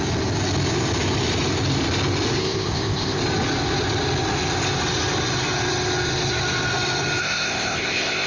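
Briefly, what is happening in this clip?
BNSF intermodal freight train passing at speed.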